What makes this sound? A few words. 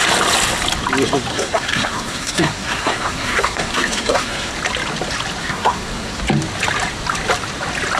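liquid stirring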